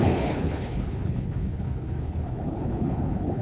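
Sea surf breaking and washing up a sandy beach: a steady rush of water, loudest at the start and ebbing away, from waves the local calls very big.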